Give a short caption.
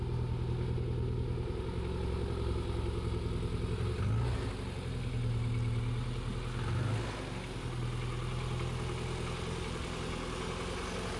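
Rover Mini's four-cylinder A-series engine idling, with the revs rising briefly several times. It is running on fresh oil and a new oil filter.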